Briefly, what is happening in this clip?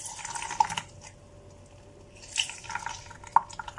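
A half grapefruit squeezed by hand over a plastic jug, its juice dripping and splashing into the juice below. The sound comes in two short goes.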